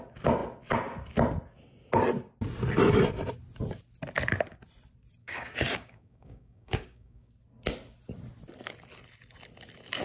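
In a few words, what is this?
knife chopping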